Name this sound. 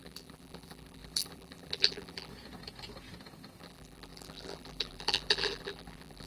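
cutlery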